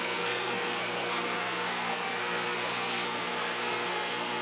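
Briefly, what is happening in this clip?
Aquarium wet/dry filter system running at high flow: a steady rush of moving water with a low, even pump hum underneath.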